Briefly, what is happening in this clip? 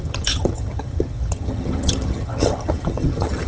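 Chewing of rice mixed with lentil dal, chicken and greens eaten by hand, with soft squishing as fingers mix the rice on the plate.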